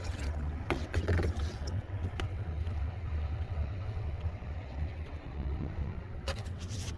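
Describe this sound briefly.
Kayak being paddled: paddle strokes dipping in the water.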